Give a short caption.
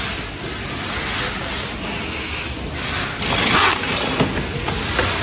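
Steady workshop background noise.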